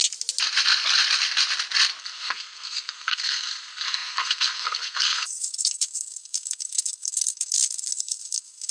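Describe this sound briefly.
Newspaper rustling and crackling, with many light clicks and knocks as wooden frame rails and bar clamps are handled and the clamps are closed on a glued-up frame.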